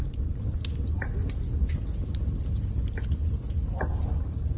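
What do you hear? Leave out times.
Split-log wood fire burning in a fireplace: a steady low rumble of flames under scattered crackles and pops.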